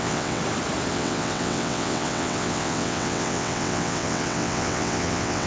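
Fast-flowing mountain creek rushing over rocks in whitewater, a loud steady rush of water.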